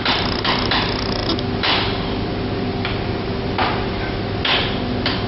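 Light metallic clicks and taps from handling an AR-15 upper at its muzzle device: about ten short, sharp ticks, irregularly spaced.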